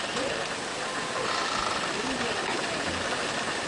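Steady background hiss with faint, indistinct voices murmuring now and then.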